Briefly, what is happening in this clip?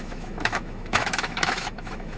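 Brown paper grocery bags rustling and crinkling as items are handled and packed into them, with irregular small clicks and knocks, over a steady low hum of the car's cabin.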